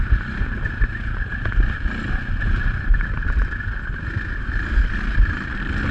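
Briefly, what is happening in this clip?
KTM dirt bike engine running steadily under way, with the low rumble of the ride and a few sharp thumps from the bike over bumps.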